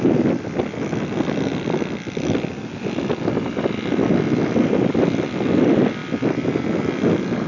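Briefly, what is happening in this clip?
Large radio-controlled model biplane's engine running steadily at idle, giving a constant drone.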